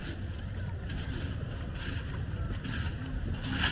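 Open-air riverbank ambience: a steady low wind rumble on the microphone, with faint distant voices of people in the background and a brief noisy burst just before the end.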